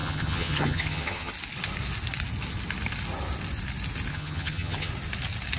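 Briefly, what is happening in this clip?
Windrows of cleared brush burning, crackling steadily with frequent sharp pops over a low rumble.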